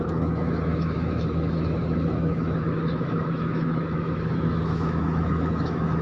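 Steady cabin noise of an airliner in cruise flight: an even drone of engine hum and rushing air that does not change.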